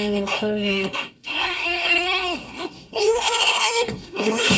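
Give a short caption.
Baby crying hard in a run of long, high wails with short gasps between them: pain from vaccination shots just given in the thigh.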